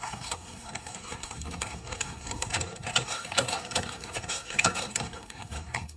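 Stainless-steel balloon whisk beating melted dark chocolate into whipped eggs and sugar in a glass bowl: fast, continuous rattling and clicking of the wires against the glass through the wet batter. The whisking stops about six seconds in.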